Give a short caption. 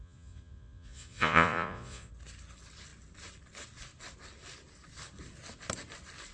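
Kitchenware handling with a small metal bowl and a silicone pastry brush over a plate.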